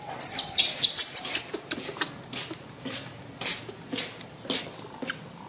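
Young macaque monkey giving short, shrill squeaks: a quick run of them about half a second in, then single squeaks every half second or so.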